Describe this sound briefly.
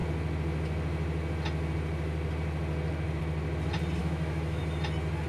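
Massey Ferguson MF 7725 Dyna-6 tractor engine heard from inside the cab, running steadily while the tractor moves slowly, with a few light clicks now and then.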